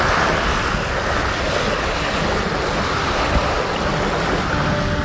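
Steady rush of wind on the microphone and waves washing against the hull of a sailing yacht under way.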